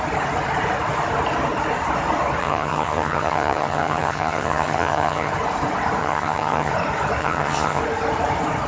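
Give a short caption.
Steady rush of a shallow river running over rocky rapids.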